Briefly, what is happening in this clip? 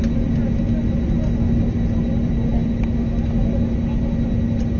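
Inside a jet airliner's cabin during the takeoff roll: engines at takeoff power and the wheels rumbling on the runway, a loud, steady noise with one steady hum running through it.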